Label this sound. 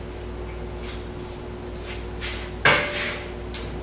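cylinder head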